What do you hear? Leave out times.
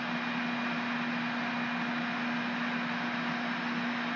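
Steady mechanical hum and hiss from a Tren Maya train standing at the platform, with a strong low drone and faint higher whines that hold steady throughout.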